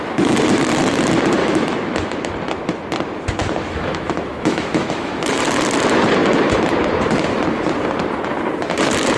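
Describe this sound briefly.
Aerial fireworks display.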